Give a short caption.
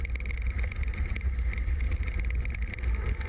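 Mountain bike riding along a dirt trail, heard through a handlebar-mounted camera: a loud, steady low rumble of wind and vibration on the microphone.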